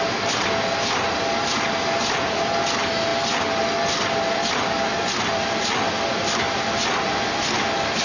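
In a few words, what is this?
screen printer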